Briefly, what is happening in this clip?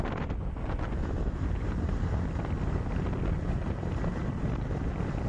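Wind rushing over the microphone of a moving scooter: a loud, steady low rumble.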